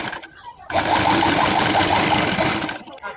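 Sewing machine running in a short burst of about two seconds, stitching a seam through fabric with an even, rapid stitch rhythm. A few sharp clicks follow near the end.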